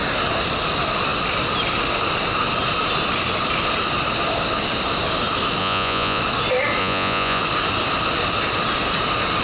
Green House Hostel, 桃米里 - Crowing sounds
Frogs chirping, Early morning, Crowing sounds
Zoom H2n MS+XY
Puli Township, Nantou County, Taiwan, 11 June 2015, ~05:00